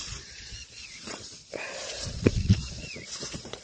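Dry wheat stalks rustling and snapping as they are cut by hand with a sickle, with a few sharp crunching clicks through the middle.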